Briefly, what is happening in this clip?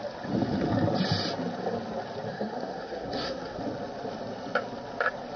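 Scuba diver breathing through a regulator underwater.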